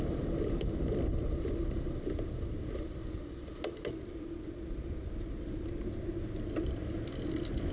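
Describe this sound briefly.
Steady wind and road noise from riding a bicycle along city streets, with wind on the microphone and a few sharp clicks.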